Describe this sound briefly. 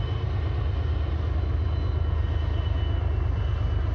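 Commuter rail train running past the station: a steady low rumble with a thin, steady high whine above it.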